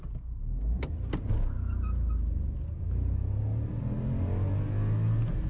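Ford Ka's 1.0-litre three-cylinder, 12-valve engine accelerating hard from a standstill, heard from inside the cabin, its pitch climbing steadily as the revs rise toward about 6,000 rpm. Two sharp clicks come about half a second in.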